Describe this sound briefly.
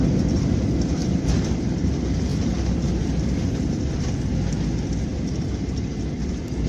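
Cabin noise of a Boeing 737 landing, heard from a seat over the wing: a steady rumble of engines and airflow.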